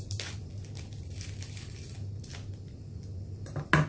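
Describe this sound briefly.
Wafer package being cut and torn open by hand: the wrapper crinkles and tears in scattered crackles.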